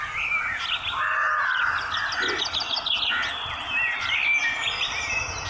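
Several birds calling and chirping outdoors: a busy mix of short chirps and quick trills.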